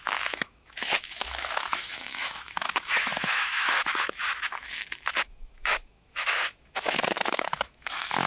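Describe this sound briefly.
Boots crunching and scuffing in fresh snow, in irregular steps.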